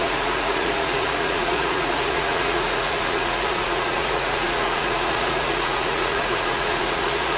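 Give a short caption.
Wall-mounted electric hand dryer blowing hot air steadily, with a bird skin held in its airflow to dry the feathers.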